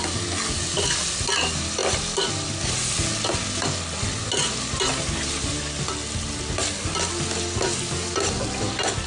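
Chopped tomatoes and onions frying in an aluminium pot, sizzling, while a utensil stirs them and clinks and scrapes against the pot at irregular intervals.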